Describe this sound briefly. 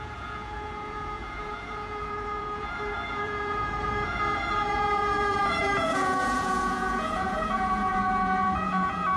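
Fire engine's two-tone siren drawing near and growing louder.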